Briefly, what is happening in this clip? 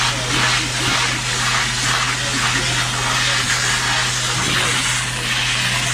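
Upholstery hot-water extraction cleaner running: a steady motor hum under a loud hiss of spray and suction as the hand tool is drawn across the sofa's fabric.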